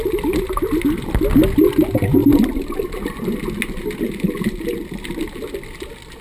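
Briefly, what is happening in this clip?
Water sloshing and bubbling as a swimmer moves just under the surface, heard underwater as a low rumble.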